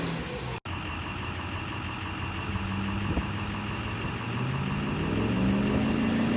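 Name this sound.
truck engine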